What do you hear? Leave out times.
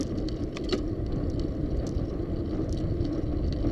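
Bicycle riding along a city street, heard from a camera mounted on the bike: a steady hum of road noise with frequent light rattles and clicks over the pavement.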